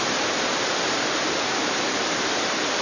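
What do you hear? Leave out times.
Waterfall cascading over rock ledges: a steady, unbroken rush of falling water.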